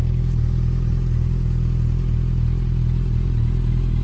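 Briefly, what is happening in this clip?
Suzuki GSX650F's inline-four engine idling steadily through an Akrapovic carbon-fibre exhaust.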